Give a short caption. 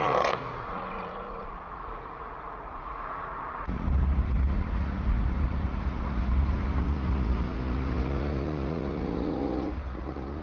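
Tuned cars accelerating hard one after another, each engine revving up in pitch and dropping back at the gear changes.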